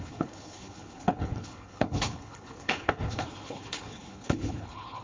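Heavy butcher's cleaver chopping goat meat on a round wooden chopping block: about ten sharp chops at uneven intervals.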